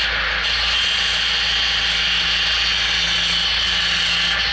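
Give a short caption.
A machine running steadily and loudly, with a continuous high whine over a low hum.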